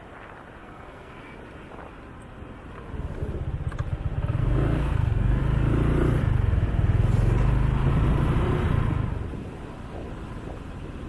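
Motorcycle engine running while riding in slow traffic, heard from on the bike. A low engine rumble swells from about two and a half seconds in, holds loud for several seconds with steps in pitch, then drops back near the end.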